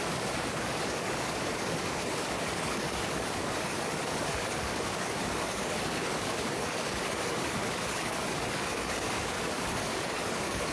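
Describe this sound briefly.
Muddy floodwater rushing and splashing steadily through a breach torn in a beaver dam: the beaver pond draining out in a strong torrent.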